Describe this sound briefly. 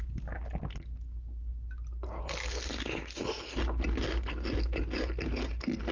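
Close-miked eating sounds.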